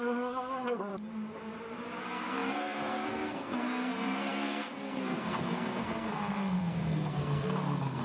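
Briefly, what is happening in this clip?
Rally car engines at full effort on a stage, the engine note stepping up through gear changes and dipping low and climbing again as the car brakes for a corner and accelerates out.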